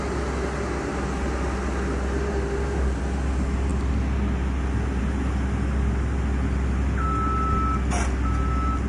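Backhoe engine running steadily, with its reversing alarm giving two beeps of about half a second each near the end and a single sharp clank between them.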